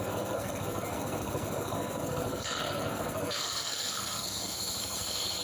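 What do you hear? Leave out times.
Homemade engine-driven circular saw bench ripping logs into boards.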